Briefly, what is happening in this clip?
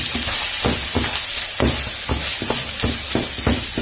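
Rice, tuna and tomato sauce sizzling in a frying pan while a wooden spoon stirs and scrapes through the mixture. A steady high sizzle runs under many irregular clicks of the spoon against the pan.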